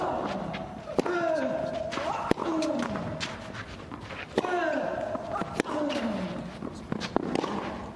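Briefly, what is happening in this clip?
A long tennis rally on clay.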